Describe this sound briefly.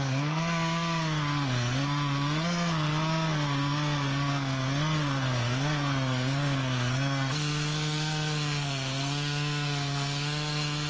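Stihl MS170 two-stroke chainsaw at high revs cutting through logs. The engine note repeatedly sags under load and picks back up as the chain bites and clears.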